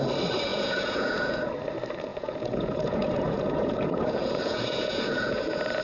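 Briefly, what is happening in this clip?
Scuba breathing through a regulator underwater.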